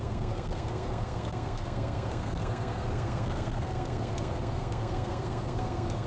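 Steady low engine drone with an even hiss over it, heard from inside a truck's cab.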